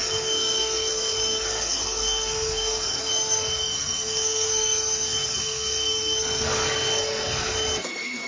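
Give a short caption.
Cordless drill running steadily.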